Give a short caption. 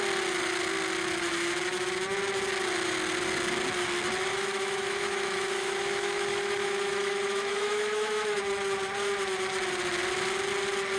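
QAV250 quadcopter's four Sunnysky 2300KV brushless motors spinning 5x4 props, heard from the onboard camera.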